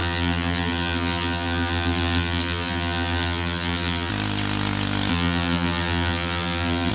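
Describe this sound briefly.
Homemade two-wheel-drive motorcycle's engine, first a low distant hum.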